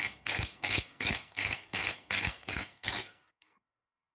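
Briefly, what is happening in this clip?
Stick-welding arc from a homemade AC pulse welding machine: a few scattered crackles as the rod is struck.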